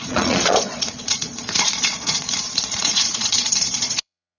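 Whole spices (cumin seeds, bay leaves, cardamom, a dry red chilli) sizzling in hot oil in a stainless steel pot, a steady hiss with many small crackles: the tempering that starts the curry. The sound cuts off suddenly near the end.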